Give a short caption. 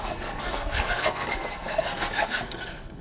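Small brushed electric motor and gearbox of a 1/14 scale RC crawler whining, rising and falling with the throttle, with tyres crackling over pine needles, rock and dry leaves.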